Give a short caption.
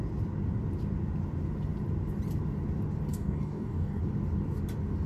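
Steady low cabin rumble inside a parked Boeing 737-800, with a faint steady whine and a few faint clicks over it.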